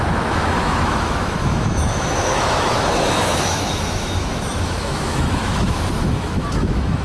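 Road traffic noise heard from a moving vehicle: a steady low rumble of engine and tyres with a hiss of passing traffic.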